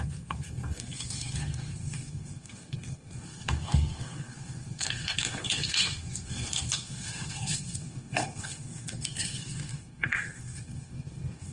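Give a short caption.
Cold-process soap batter being stirred and scraped in a small plastic measuring jug, with wet squishing and dripping and sharp clicks of the utensils against the jug.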